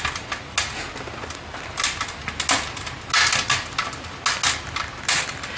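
Wood fire crackling inside a closed stove-fireplace, burning briskly with the flue damper fully open: faint, irregular sharp snaps and pops, roughly one or two a second.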